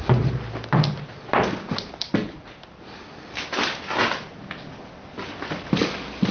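Irregular knocks and thuds, several in the first few seconds, with a short rustling scrape in the middle and a few lighter clicks near the end.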